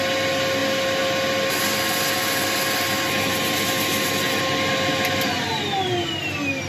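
Wood lathe spinning a large elm platter while sandpaper is held against it: a steady rubbing hiss over the motor's steady whine. About five and a half seconds in, the whine starts falling in pitch as the lathe is switched off and slows down.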